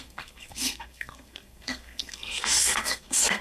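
Close-up eating sounds of people eating kimchi stew: chewing and mouth noises, with short clicks of wooden spoons and chopsticks against ceramic bowls, and a louder rush of noise about two and a half seconds in.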